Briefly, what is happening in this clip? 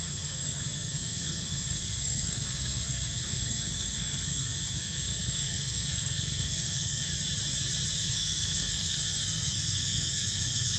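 Outdoor ambience: a steady high-pitched chirring of insects.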